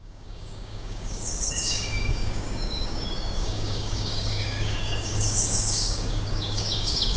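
Birds chirping and trilling in quick runs of high repeated notes over a steady low rumble, fading in at the start; the rumble swells louder near the end.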